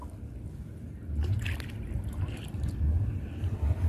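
Wind rumbling on the microphone in gusts, with light water splashing and trickling around a mesh fish keep net dipped over the side of a small boat.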